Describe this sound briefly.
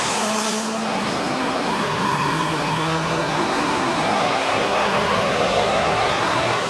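Small-block Ford 302 V8 in a Fox Body Mustang running on a chassis dyno at full-throttle pulls, its pitch climbing with the revs.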